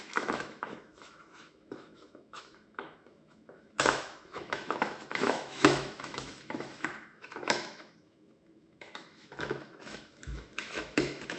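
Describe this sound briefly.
Thick plastic ration-pack pouch being cut open with a knife along one end, the film crackling and crinkling in repeated bursts.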